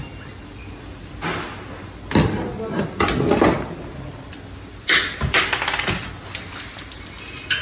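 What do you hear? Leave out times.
Metal parts of a copier fusing-belt unit clicking and knocking as it is handled and a part is set down on a wooden workbench.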